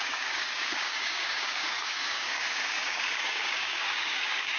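Ornamental pool fountain's vertical water jet spraying up and splashing back into the pool: a steady rushing hiss of falling water.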